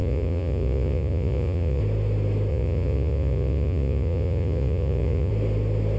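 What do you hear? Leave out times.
Steady drone of a Robin light aircraft's piston engine and propeller in cruise, heard inside the cockpit.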